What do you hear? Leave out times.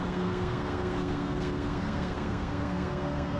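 Small quadcopter drone's propellers humming steadily, several tones holding with slight shifts in pitch, over a haze of surf and wind noise.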